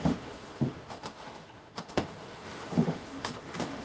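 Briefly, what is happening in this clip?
Scattered light plastic clicks and taps as a replacement laptop keyboard is pressed down by hand, its keys clicking under the fingers while its front tabs are pushed into place in the frame.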